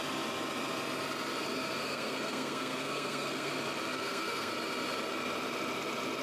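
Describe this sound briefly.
Xiaomi Mi Robot Vacuum Cleaner running: a steady whir of its fan and motors with a faint whine, as it turns beside its charging dock.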